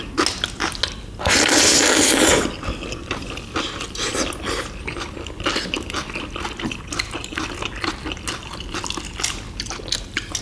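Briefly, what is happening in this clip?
Close-miked eating sounds: steady chewing and crunching with small clicks of chopsticks and food.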